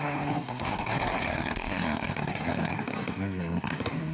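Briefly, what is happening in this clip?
Rally cars at racing speed on a tarmac stage, their engines revving hard, the pitch stepping up through the gears and falling away with braking and downshifts.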